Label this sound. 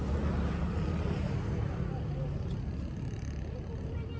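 street noise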